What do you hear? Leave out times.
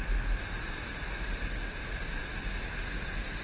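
Small waves lapping and gurgling against a drifting kayak's hull, with a low rumble of wind on the microphone and a few faint knocks.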